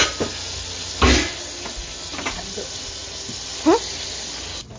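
Ribeye steak sizzling and frying in a hot pan, with a few sharp knocks, the loudest a little over a second in. The sizzle drops away near the end.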